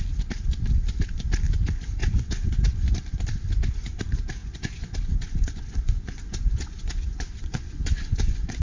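Fast, regular running footfalls on a gravel and dirt trail during a downhill descent, about three strikes a second, over a low rumble of wind buffeting the microphone.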